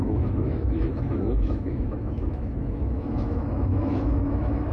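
KTM-23 (71-623) tram running along the track, heard from inside the car: a steady low rumble of the wheels on the rails and the running gear.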